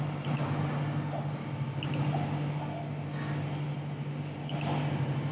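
Three faint computer mouse clicks, spaced a second or more apart, over a faint steady low hum.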